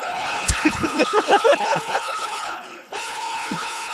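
Men laughing over a long, steady high-pitched tone that breaks off briefly about three seconds in and then resumes.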